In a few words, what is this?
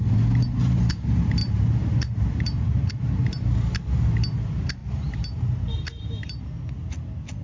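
lighter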